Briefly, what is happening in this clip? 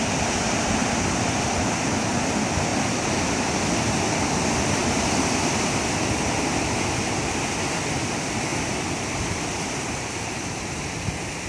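Pacific Ocean surf breaking and washing in over a rocky, stony shore: a steady rush of waves that swells and eases a little.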